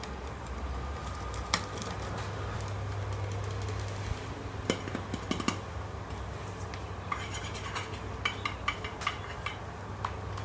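Hands handling small objects on a tabletop, a plastic water bottle and a metal tin, making scattered light taps, clicks and scrapes, with a quick run of taps between about six and a half and eight and a half seconds in. A steady low hum runs underneath.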